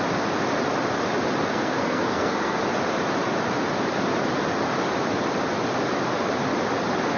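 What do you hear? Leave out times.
Steady rush of river water at a weir: an even roar of flowing water that stays the same throughout, with no distinct knocks or engine notes standing out.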